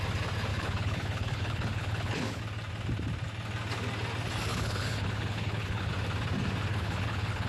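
A John Deere tractor's diesel engine running steadily at low speed, with a single sharp knock about two seconds in.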